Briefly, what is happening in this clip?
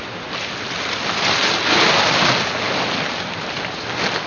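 Intermittent rustling over a quiet outdoor background.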